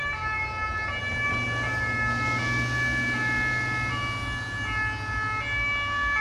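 Two-tone sirens of emergency vehicles sounding together, each stepping back and forth between two pitches, overlapping out of step with one another, over a low steady hum.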